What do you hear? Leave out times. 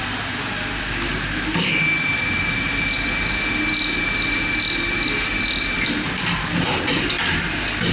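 Automatic blower wheel assembly machine running its cycle over a steady factory hum.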